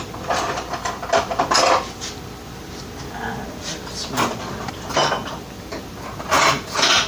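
Kitchen clatter of dishes and utensils: scattered clicks and clinks, a cluster about half a second in and the loudest two sharp knocks near the end.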